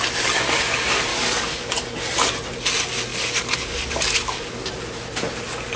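Paper napkin rubbing and rustling against skin as a face is wiped, faint, with a few small soft crackles.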